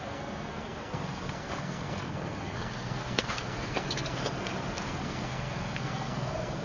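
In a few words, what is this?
traffic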